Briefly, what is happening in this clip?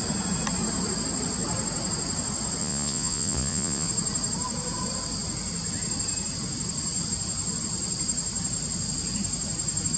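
Insects in the forest canopy make a steady, high-pitched whine in two tones, over a low background rumble.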